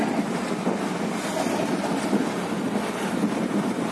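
Steady running of a fishing trawler's diesel engine at sea, mixed with wind buffeting the microphone and the wash of the sea.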